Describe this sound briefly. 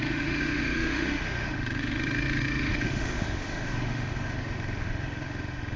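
1993 Yamaha XT 350's air-cooled single-cylinder four-stroke engine running as the bike is ridden, rising and falling in pitch with the throttle.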